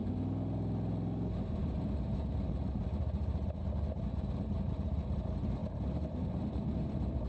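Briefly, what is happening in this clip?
Small-block V8 engine of a supermodified race car heard from its cockpit, running at low speed with the revs rising and falling.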